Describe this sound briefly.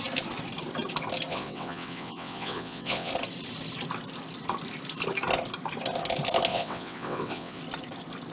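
Kitchen tap running into a stainless-steel sink while a plucked grouse is rinsed and rubbed by hand under the stream, the splashing changing as the hands and bird move in and out of the flow.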